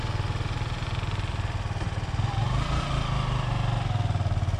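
Small motorcycle engine running steadily as the bike rides off, a pulsing low drone.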